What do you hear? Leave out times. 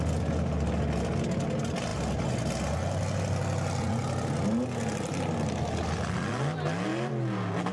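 C3 Chevrolet Corvette's V8 engine revving hard during a burnout, its rear tyres spinning on the dirt.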